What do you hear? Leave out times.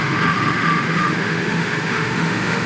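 Argo six-wheeled amphibious all-terrain vehicle's engine driving along a leaf-covered woodland lane.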